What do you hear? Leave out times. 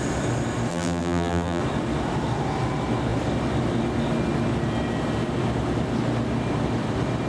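JR Kyushu 415 series steel-bodied AC/DC electric multiple unit running: a loud steady rumble of wheels and running gear.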